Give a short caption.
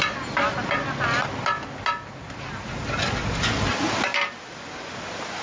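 Two metal spatulas scraping and clanking on a large flat metal pan as pad thai noodles are stir-fried, with a run of sharp ringing clinks of metal on metal.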